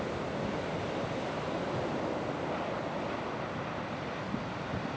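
Heavy Pacific Ocean surf breaking on a beach, a steady rushing wash of white water with wind gusting on the microphone.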